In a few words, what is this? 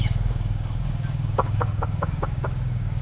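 clucking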